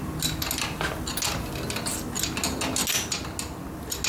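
Wrenches clicking and scraping on the pushrod adjuster jam nuts of a 1949 Harley-Davidson panhead engine: light, irregular metallic clicks, with a faint steady hum underneath.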